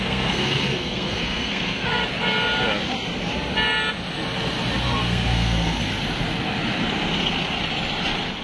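A convoy of police jeeps and SUVs driving past, with steady engine and tyre noise. Vehicle horns sound in short blasts, two about one and a half to two and a half seconds in and one about three and a half seconds in.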